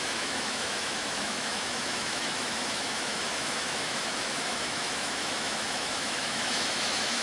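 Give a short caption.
Heavy tropical downpour pouring steadily, a dense, even hiss of rain.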